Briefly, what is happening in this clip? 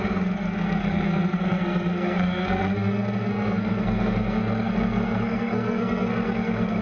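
The electric motors and propellers of a DJI Phantom 1.1.1 quadcopter buzz loudly in flight, heard through the GoPro fixed to the airframe. The pitch of the buzz shifts up and down as the motors change speed.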